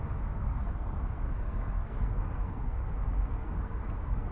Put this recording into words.
in the Park, Environmental sounds, Traffic Sound, Tourist, Clammy cloudy, Binaural recordings, Zoom H4n+ Soundman OKM II